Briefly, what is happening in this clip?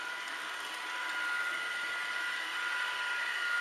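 H0 model train running on three-rail track: a small electric motor whining steadily at a fixed pitch, with the rolling and rattling of the wheels on the rails.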